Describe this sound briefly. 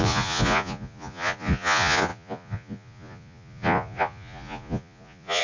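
Handling noise close to a phone's microphone: rustling and scraping with several sharp clicks and knocks as the phone is moved and set down or dropped.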